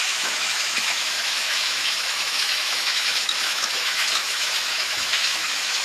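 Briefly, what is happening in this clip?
Small mountain waterfall pouring onto rocks: a steady rushing hiss of falling water.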